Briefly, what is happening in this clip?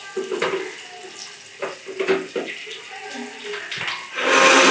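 Light knocks and clinks of ingredients and a jar being handled.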